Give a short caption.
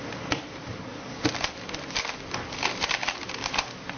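Plastic 3x3 Rubik's cube being turned fast by hand in a speedsolve.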